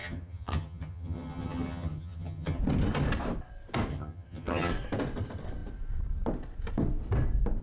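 Hollow plastic basketball-hoop base knocking and thudding as the pole's wheel bracket is worked into it and the base is pressed and stood on: a string of irregular knocks and thumps, some ringing briefly.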